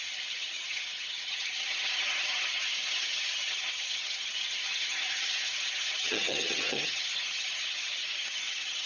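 Hot oil sizzling steadily in a kadhai as cumin seeds and a heap of chopped aromatics fry, with a brief duller rustle about six seconds in.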